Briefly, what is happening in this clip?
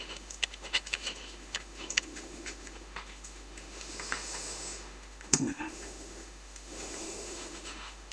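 Two cats eating wet cat food from bowls: soft, irregular chewing, smacking and licking, with small clicks.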